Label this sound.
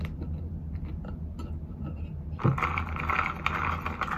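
eating and drinking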